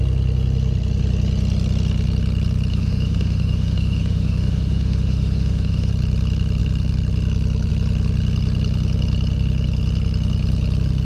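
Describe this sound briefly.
Propeller aircraft engine running at a distance.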